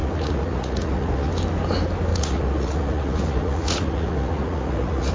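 An orange being peeled by hand: faint, scattered crackles and small tearing sounds as the peel is pulled away from the fruit, over a steady low hum.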